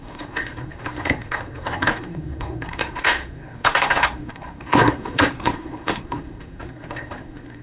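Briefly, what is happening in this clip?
Plastic toy kitchen pieces clicking and knocking as they are handled and fitted together, a toy hand mixer and its clear plastic bowl among them.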